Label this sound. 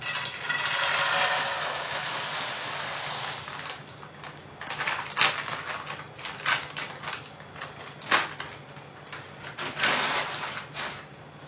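peanuts pouring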